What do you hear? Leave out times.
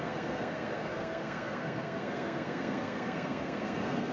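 Chevrolet Niva on the move: a steady rumble of engine and road noise with a faint wavering whine.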